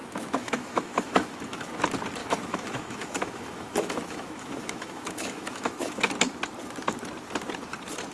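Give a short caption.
Graco stroller rolling over a wooden boardwalk.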